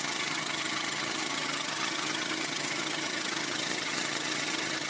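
Small engine of a crop-spraying rig running steadily at a constant speed, with no change in pitch or level.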